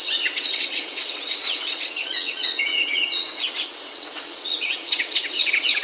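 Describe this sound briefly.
Several small songbirds chirping and singing quick, high trills.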